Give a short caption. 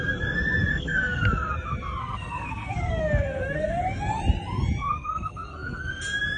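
Australian fire engine siren in wail mode, its pitch sweeping slowly up and down.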